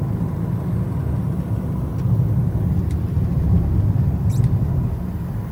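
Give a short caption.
Car driving at a steady speed, heard from inside the cabin.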